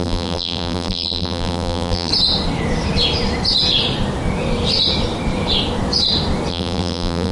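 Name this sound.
bird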